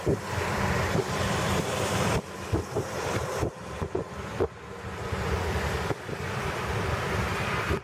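Gusty wind buffeting the microphone, rising and falling irregularly, over the steady rush of a Boeing 737's jet engines running on the runway ahead of take-off.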